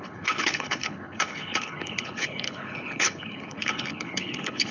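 Kick scooter clattering as it is ridden on a concrete driveway: irregular sharp clicks and knocks, the loudest about half a second in.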